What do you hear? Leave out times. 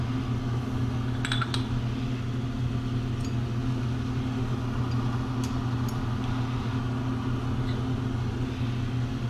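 Steady low machine hum, with a few light clicks and taps of a metal plate and clamp being set up on a granite surface plate.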